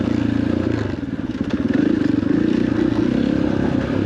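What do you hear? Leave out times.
KTM 500 EXC dirt bike's single-cylinder four-stroke engine pulling the bike along a dirt trail, its revs rising and falling with the throttle, with rattling and scraping from the tyres and loose dirt. The clutch is hot and dragging a little, so the bike is slow to accelerate.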